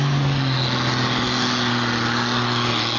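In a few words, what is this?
tractor engine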